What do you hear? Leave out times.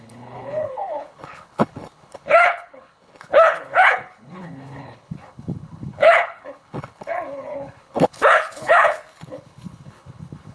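Dog barking excitedly during play, about seven sharp barks, some coming in quick pairs, with quieter lower vocal sounds in between.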